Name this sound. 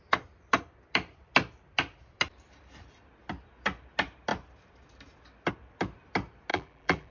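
wood shaving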